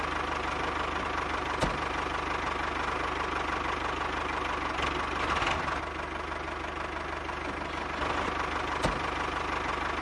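Engine running at a steady idle, with a sharp click about one and a half seconds in and another near the end.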